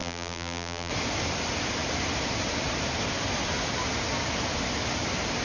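Large waterfall in full flow: a steady, even rush of falling water.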